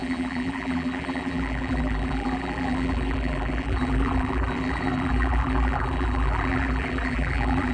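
A deep, steady low drone comes in about one and a half seconds in and swells around the middle, under a constant hum. Faint, indistinct voices from a recorded phone call surface near the end.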